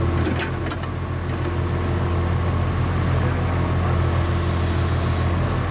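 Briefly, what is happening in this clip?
Avant 528 compact loader's diesel engine running steadily while its Avant 260 backhoe attachment digs.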